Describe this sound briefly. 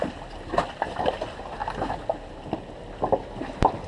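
Jeep Wrangler crawling slowly down rock ledges: irregular knocks and crunches of tyres on rock over a faint low engine rumble.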